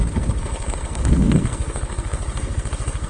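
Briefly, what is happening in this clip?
Motorcycle engine running while riding along a rough dirt track.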